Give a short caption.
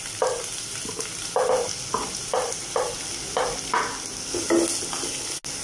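Sliced onions dropped into hot oil in a nonstick pan, sizzling, with the hiss loudest as they go in. A wooden spatula knocks and scrapes about a dozen times as it pushes the onions off the plate and stirs them.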